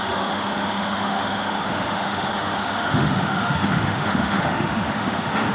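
A Volvo articulated dump truck running steadily as its body tips up to dump a load. A louder low rumble joins in about halfway through.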